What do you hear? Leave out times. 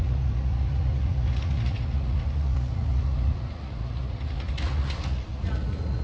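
Inside a moving bus: steady, loud low engine and road rumble with a few brief knocks and rattles.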